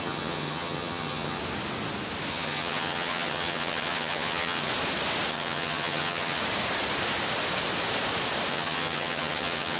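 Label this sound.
waterfall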